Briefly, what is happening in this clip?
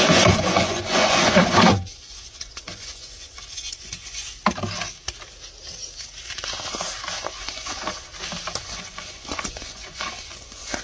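A hardened baking soda dome crushed by hand.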